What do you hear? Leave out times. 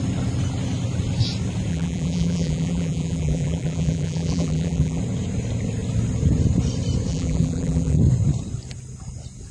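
Motorboat engine running steadily with a low drone.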